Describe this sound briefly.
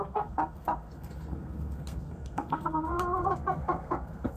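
A plastic bread bag crinkling as bread is pulled out of it.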